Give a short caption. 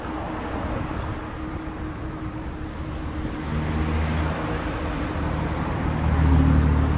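Outdoor street ambience heard from a moving bicycle: a steady wash of road traffic and wind noise on the microphone, with low rumbling swells several times.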